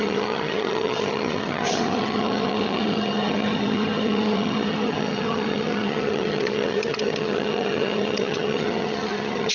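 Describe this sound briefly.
Steady electrical appliance hum: a low, even drone with a fainter higher tone above it. There are a few faint clicks.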